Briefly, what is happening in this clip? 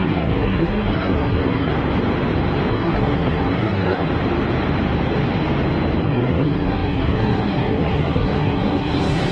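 Machinery of a cereal-flake processing line running: a steady, loud mechanical noise with a thin, steady high whine over it.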